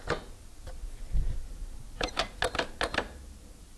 Sound effects > Other mechanisms, engines, machines
Vaccuum buttons and switches
rotary switch from my vaccuum
rotary, switch, vaccuum